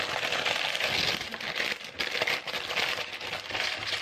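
Tissue paper being pulled open by hand, rustling and crinkling in a dense crackle that stops suddenly near the end.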